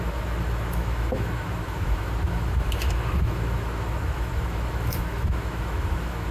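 A few small, scattered clicks and light taps as the small plastic and metal parts of a disassembled IQOS 2.4 heater holder are handled, over a steady low hum.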